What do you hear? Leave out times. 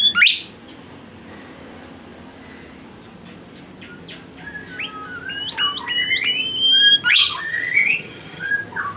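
A caged bimoli songbird singing.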